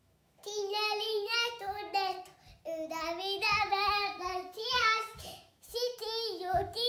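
A young child singing in long, wavering notes with no clear words, starting about a second in. A few short low thumps come in the second half.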